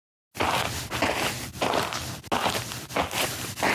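Footsteps walking, a step about every two-thirds of a second, starting about half a second in.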